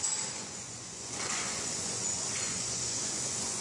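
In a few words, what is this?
torch flame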